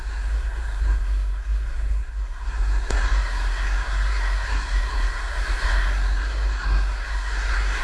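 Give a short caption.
Tracked Small Unit Support Vehicle (SUSV) running over deep snow with a steady, heavy low rumble.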